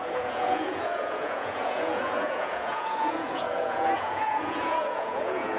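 Live basketball play on a hardwood court: a ball dribbling with scattered knocks, brief high sneaker squeaks, and a steady murmur of crowd and voices in the arena.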